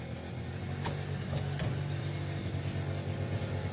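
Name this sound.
engine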